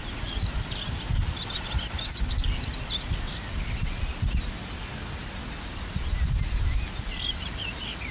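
Wind buffeting the microphone in low gusts, the strongest about two-thirds of the way through, with short high bird chirps and twitters now and then: a quick run of them about a third of the way in and a few falling notes near the end.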